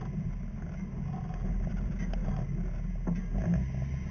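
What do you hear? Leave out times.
Rock crawler's engine running at low revs as it crawls slowly, a steady low rumble, with a few sharp knocks scattered through.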